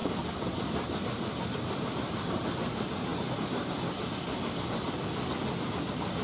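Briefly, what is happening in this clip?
Steam train at speed behind LNER A4 locomotive 4464 Bittern, heard from the first coach with wind rushing past: a steady rumble and clatter of wheels on rail, with steam hiss.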